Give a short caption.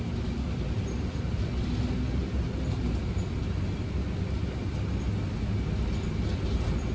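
Inside a Temsa Avenue Plus city bus under way: the engine runs with a low, steady road rumble.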